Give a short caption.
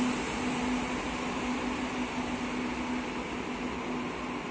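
Madrid Metro series 2000A electric train pulling out and running past, a steady low hum over wheel-and-rail noise that slowly fades as it draws away.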